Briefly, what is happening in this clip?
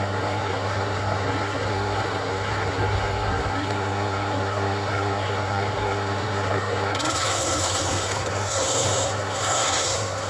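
Wood lathe driven by a 0.27 kW single-phase electric motor, running with a steady low hum, while a hand-held turning chisel cuts the spinning wooden workpiece.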